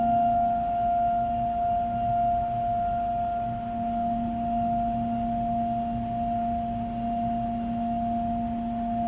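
Schuke pipe organ holding one soft sustained chord of two steady, pure-toned notes, a low one and a higher one.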